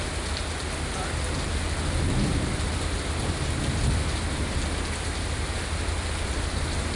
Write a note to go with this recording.
Traffic Noise, Thunderstorm, Sony PCM D50, Binaural recordings